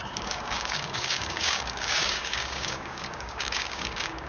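Clear plastic packaging bag crinkling and rustling in irregular bursts as a torque wrench is pulled out of it, over a steady low rumble.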